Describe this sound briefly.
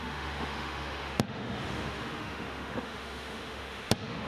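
Aerial firework shells bursting.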